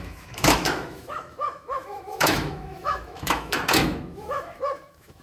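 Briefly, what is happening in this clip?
A dog barking on and off, mixed with a man's voice, with irregular sharp sounds throughout.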